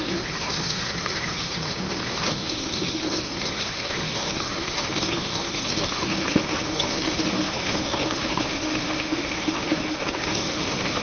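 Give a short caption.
Tap water running and splashing steadily into a stainless steel sink bowl while a T-shirt is rinsed of bleach by hand.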